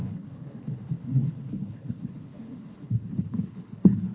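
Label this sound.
microphone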